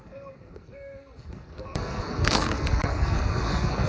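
Wind buffeting the phone's microphone, with rushing water, as a racing catamaran sails fast through choppy sea; it starts suddenly about halfway through and is loud, with a few sharp gusts or slaps.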